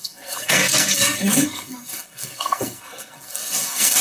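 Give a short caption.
Dishes being handled on a kitchen counter, with light clicks throughout.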